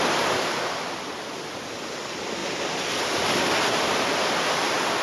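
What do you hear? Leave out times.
Ocean waves washing onto a sandy beach, two swells of surf rising and falling.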